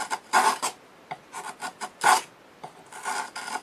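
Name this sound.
plane iron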